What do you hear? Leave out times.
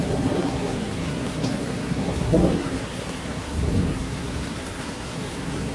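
Heavy rain falling steadily, with raindrops ticking.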